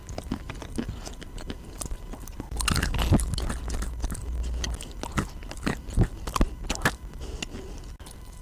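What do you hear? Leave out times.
Close-miked biting and chewing of a hard, clay-crusted chunk of chalk and clay: a steady run of sharp crunches and gritty scraping in the mouth.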